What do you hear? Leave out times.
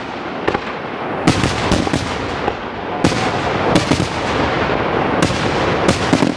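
Aerial firework shells bursting in a continuous barrage.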